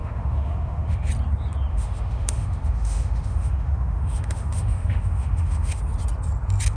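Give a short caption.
A blade cutting and scraping away a ring of bark on an ambarella (cóc) branch to girdle it for air-layering: many small irregular scratching clicks over a steady low rumble.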